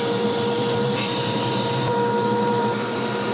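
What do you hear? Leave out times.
Table saw running and ripping boards into thin strips: a steady whine from the spinning blade under the rasping noise of the cut, which shifts in tone a few times as the boards feed through.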